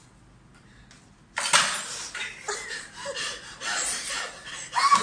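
Women laughing and giggling, breaking out suddenly about one and a half seconds in after a quiet moment and carrying on loudly.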